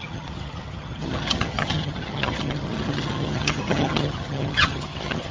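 A cooler box being carried and someone stepping aboard a boat: several short knocks and scuffs, a cluster about a second in and another near the end, over steady outdoor background noise.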